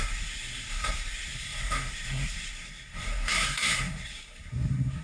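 Haas VF-3SS CNC vertical mill running on aluminum, heard from inside the enclosure: flood coolant hisses steadily over a pulsing low machine rumble as the spindle lifts off the part. Short, louder bursts of noise come about halfway through and again near the end.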